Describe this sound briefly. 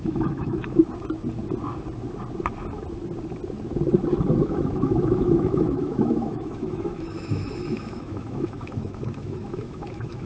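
A scuba diver breathing underwater through a regulator.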